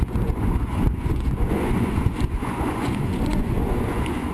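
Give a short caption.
Wind buffeting the microphone and water rushing and splashing along a sailing dinghy's hull as it sails fast, a loud, steady, low rumbling noise with spray hitting the camera.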